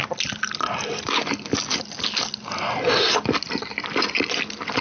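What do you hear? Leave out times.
Close-miked eating sounds.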